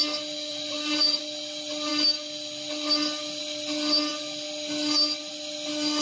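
Side drilling spindle of an AccTek AKM1530C CNC router running at a steady high pitch while it bores a row of holes into the side of a wooden beam, with a short burst of cutting noise about once a second as the bit plunges into the wood.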